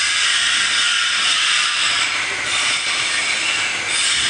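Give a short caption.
Steady, loud hissing noise of a metal-fabrication workshop at work, easing briefly a few times.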